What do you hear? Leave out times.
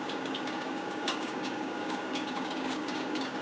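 Typing on a computer keyboard: quick, irregular key clicks in bursts over a steady electrical hum.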